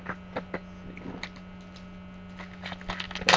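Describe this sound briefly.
Steady mains hum throughout.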